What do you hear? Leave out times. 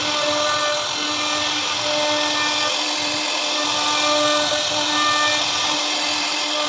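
CNC router spindle running steadily with a constant high whine while its bit carves relief patterns into a wooden door panel, over the hiss of the cut.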